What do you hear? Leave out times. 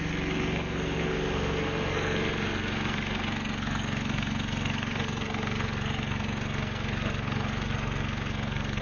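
SH15000EX 9 kVA generator's engine running steadily.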